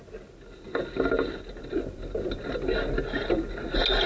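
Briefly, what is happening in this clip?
Wind and water noise while sailing a Sunfish dinghy, rising and falling in gusts.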